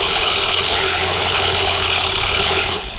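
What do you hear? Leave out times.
Clicks and knocks of a mower-blade sharpener jig being handled and set.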